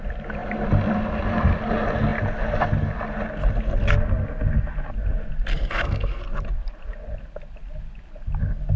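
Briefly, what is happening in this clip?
Muffled underwater noise picked up by a submerged camera: a low steady hum with a few sharp clicks and knocks.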